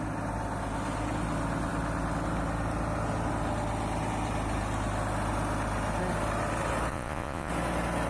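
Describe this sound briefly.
Diesel engine of a UD Trucks tractor-trailer laden with steel rebar running at low speed as the truck moves slowly, a steady low rumble that gets gradually louder as it comes close.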